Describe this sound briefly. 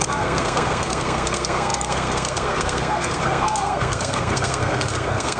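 Hooves of a horse pulling a light two-wheeled rekla racing cart, clattering fast on the paved road, with voices going on over them throughout.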